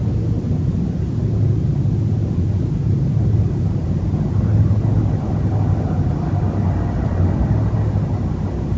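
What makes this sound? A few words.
room noise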